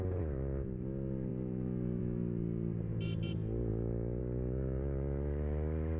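Yamaha R15M's single-cylinder engine through a loud exhaust, pulling under throttle with its pitch climbing slowly; the pitch drops about half a second in and again near the end as the throttle is eased or a gear is changed. Two short horn beeps sound a little after the middle.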